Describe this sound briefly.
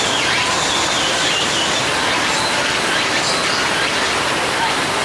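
Outdoor ambience of small birds chirping.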